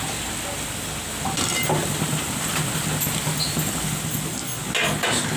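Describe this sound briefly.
Drumstick-leaf bondas sizzling in deep hot oil in a metal pan, a steady frying hiss.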